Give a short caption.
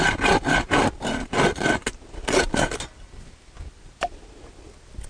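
Hand saw cutting through a dry stick in two bouts of quick, even back-and-forth strokes.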